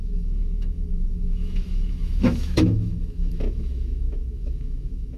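Steady low rumble and hum inside a Panoramic Mont-Blanc gondola cabin as it rides the cable, with scattered light clicks and a brief louder creaking clatter about two and a half seconds in.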